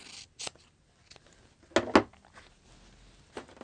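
Scissors cutting through layered cotton quilting fabric between two seams: a soft rasping snip, then a few sharp clicks, the loudest pair about two seconds in and more near the end.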